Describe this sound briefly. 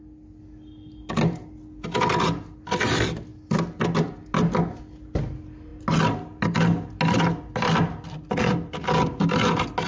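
Frost being scraped off the inside wall of a freezer with a small scraper: quick rasping strokes in runs of several.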